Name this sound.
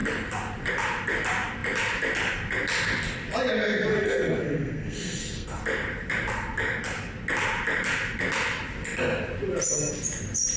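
table tennis ball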